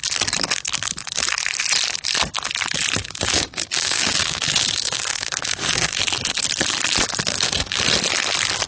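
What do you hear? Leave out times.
Clear plastic shrink wrap crinkling and crackling as it is peeled off and crumpled away from a jar.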